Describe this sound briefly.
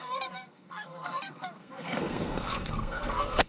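A flock of Canada geese honking as it circles in to land.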